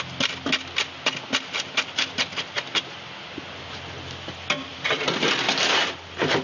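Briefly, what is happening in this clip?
Shovel scraping and knocking through wet concrete in a wheelbarrow and into a wooden form. Scattered scrapes and thuds.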